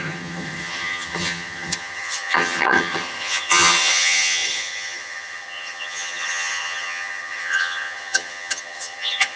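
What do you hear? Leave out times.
A few sharp knocks and clinks of hand tools on the engine.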